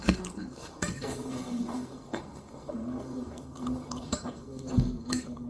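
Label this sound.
cutlery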